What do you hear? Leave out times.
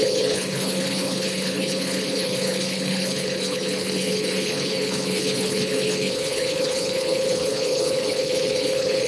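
A motor-driven machine running steadily, giving a constant hum over a hiss.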